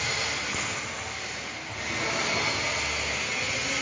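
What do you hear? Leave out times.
Electric arc welding.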